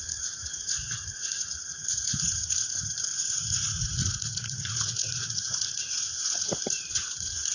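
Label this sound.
footsteps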